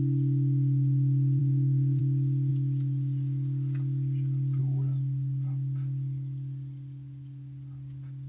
Rue de l'Église, Flines-lès-Mortagne, France - Flines-Lez-Mortagne (Nord) - église
Flines-Lez-Mortagne (Nord)
église - Tintement manuel cloche grave